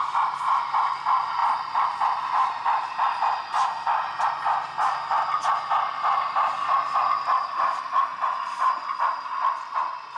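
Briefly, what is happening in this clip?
Model steam locomotive's sound system running: a rising whistle-like tone early on.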